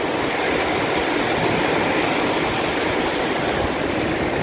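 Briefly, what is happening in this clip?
Sea surf washing onto the shore in a steady rush.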